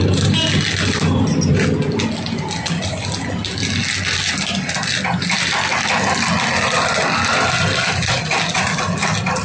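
Plastic and foil packaging rustling and crinkling as hands open a small parcel, with scattered light clicks and snips.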